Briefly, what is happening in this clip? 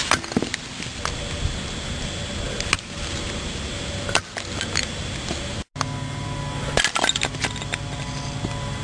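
Scattered sharp clicks, clinks and knocks of hard objects.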